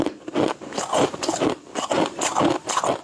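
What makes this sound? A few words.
ice chewing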